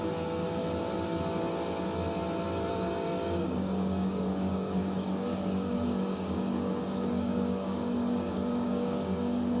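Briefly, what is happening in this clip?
Aston Martin DBS Superleggera's 5.2-litre twin-turbocharged V12 pulling hard at close to 200 mph, heard from the cabin over heavy wind and tyre noise.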